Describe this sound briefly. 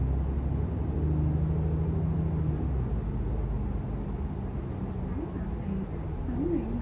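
Lower-deck interior sound of an Alexander Dennis Enviro500 Euro 5 double-decker bus.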